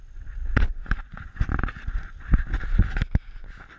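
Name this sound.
footsteps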